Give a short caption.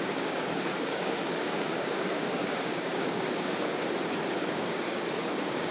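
Mountain creek in flash flood, muddy water racing over its gravel bed: a steady, unbroken rush of water.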